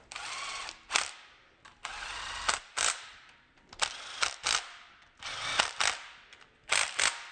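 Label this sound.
power tool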